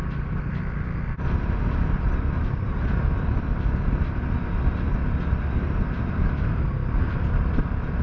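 Royal Enfield Bullet motorcycle ridden at speed: a steady loud rush of wind over the microphone, with the engine running underneath.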